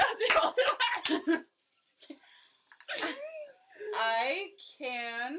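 Women laughing hard in short choppy bursts for almost two seconds. After a brief pause come three or four drawn-out vocal sounds whose pitch swoops up and down, exaggerated exclamations without clear words.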